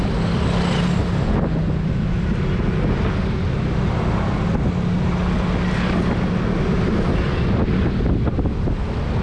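Wind buffeting a camera microphone on a moving road vehicle, over the vehicle's steady low engine drone.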